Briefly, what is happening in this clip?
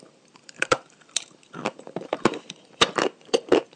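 Close-miked chewing of a mouthful of crunchy chalk.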